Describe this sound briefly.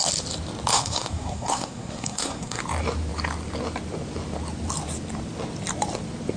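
Crunching bites into a crisp fried ham-and-cheese roll and chewing.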